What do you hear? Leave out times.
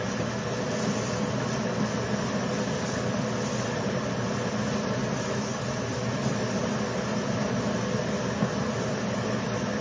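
Steady hum of a kitchen range-hood exhaust fan running over the stove.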